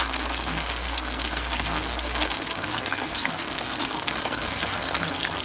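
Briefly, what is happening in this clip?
Chicken afritada stew simmering in a pan over a gas burner: a steady watery hiss and bubbling.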